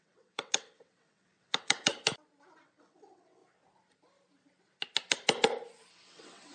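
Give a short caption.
Wood chisel being hammered into a log to cut a mortise: runs of quick, sharp blows with short pauses between them, and wood chips splitting away as the chisel bites.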